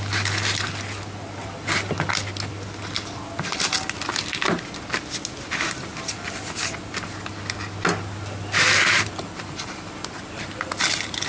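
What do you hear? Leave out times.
Black adhesive wrapping film being peeled off a 3.7 V 4000 mAh lithium polymer battery pouch and unfolded by hand: crinkling and tearing, with scattered sharp clicks and crackles.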